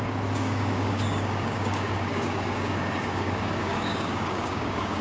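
Diesel locomotives approaching at a distance, their engines a low steady hum, with a few faint bird chirps above it.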